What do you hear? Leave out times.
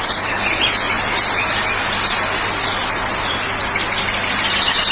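Small songbirds chirping and singing repeatedly.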